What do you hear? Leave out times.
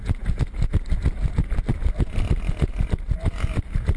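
Motorcycle running along a rough dirt track.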